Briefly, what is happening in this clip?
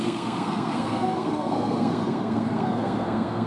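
Kintetsu Vista Car double-decker limited express train pulling into an underground station platform: a steady rumble of wheels and running gear echoing in the enclosed station.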